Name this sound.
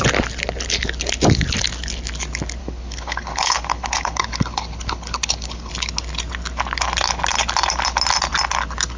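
dog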